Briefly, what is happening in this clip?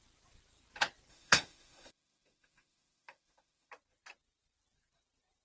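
Plastic clicks and snaps as a Timetec DDR3 memory module is pressed into a Dell Optiplex 7010 motherboard's RAM slot and the slot's retention clips latch.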